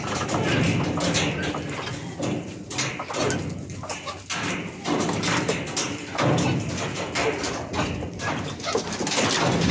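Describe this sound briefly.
Mandarin ducks calling among themselves while moving about.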